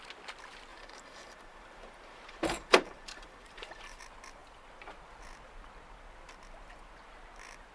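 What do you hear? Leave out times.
Water swishing and lapping along a small sailing yacht's hull as a sounding pole is dipped over the side.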